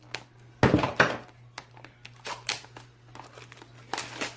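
Small cardboard product box being opened by hand, its packaging crinkling and tearing in irregular rustles and clicks, with the loudest burst of crinkling about half a second in.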